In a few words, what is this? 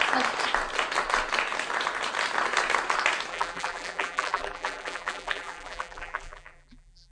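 applause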